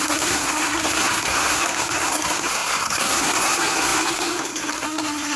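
A voice holding a steady hummed drone in imitation of an engine, breaking off briefly about halfway and starting again, over the gritty crunch of a plastic toy dump truck's wheels rolling on gravel.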